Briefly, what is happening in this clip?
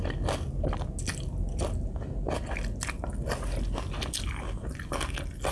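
Close-up eating sounds: a person slurping and chewing khanom jeen rice noodles with fresh greens, with many irregular crunching and wet mouth clicks.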